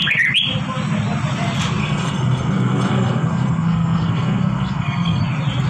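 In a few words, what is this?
bulbul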